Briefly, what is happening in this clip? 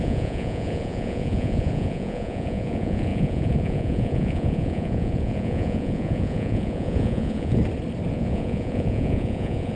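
Specialized Demo 8.1 downhill mountain bike rolling over cobblestone and brick paving: a steady, rough rumble from the knobby tyres and the bike rattling.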